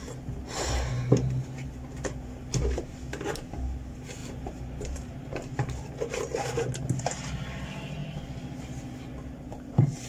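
A cloth rubbing over a plastic blender base as it is wiped dry, with light knocks and clatters as the blender is turned and set down, and a sharper knock about ten seconds in. A low steady hum runs underneath.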